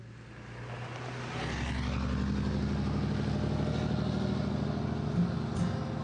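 Pickup truck driving past on a gravel road: the engine hum and the tyres crunching on gravel grow louder over the first two seconds as it passes close, then hold steady as it moves away.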